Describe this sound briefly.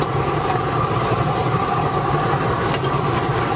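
Forced-air waste-vegetable-oil furnace burner running steadily: the blower's hum and the rush of the burner flame, with a few light clicks scattered through.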